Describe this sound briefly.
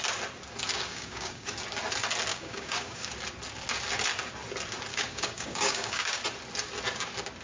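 Latex modelling balloons squeaking and rubbing against each other as three are twisted together by hand into a spiral, in a steady run of short, irregular squeaks.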